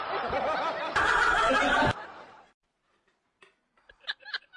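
A woman laughing in short, quick bursts, about four a second, starting about four seconds in. Before it comes a louder, dense stretch of overlapping sound that cuts off suddenly about two seconds in.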